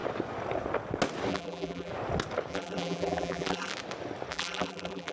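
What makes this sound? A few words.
fireworks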